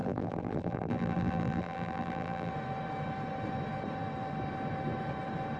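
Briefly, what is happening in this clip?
Engine and road noise of a small motor tricycle on the move, heard from its open, canopied rear.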